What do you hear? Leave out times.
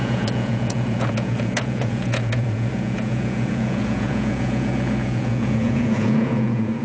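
Cabin sound of a 1970 Chevelle SS's 454 LS5 V8 idling while the heater and air-conditioning blower fan runs.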